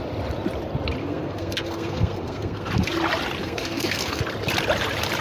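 Shallow muddy water sloshing and splashing as a person wades and gropes through it by hand, with scattered small splashes.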